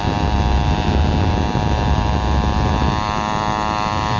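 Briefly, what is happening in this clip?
An 80cc two-stroke motorized-bicycle engine (Zeda PK80 kit) running under load as the bike is ridden.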